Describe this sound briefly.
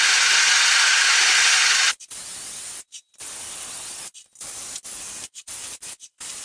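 Power-driven wire cup brush scouring rust off the steel lid of an oil bath air filter.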